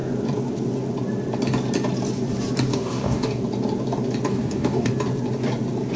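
Small, irregular clicks and taps from trading cards being handled close to the microphone, over a steady low hum.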